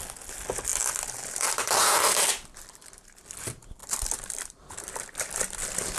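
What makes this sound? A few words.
plastic bag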